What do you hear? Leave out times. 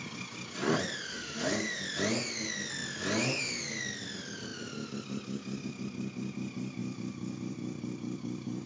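Mazda 12A bridgeport two-rotor rotary engine idling with a pulsing, lumpy beat.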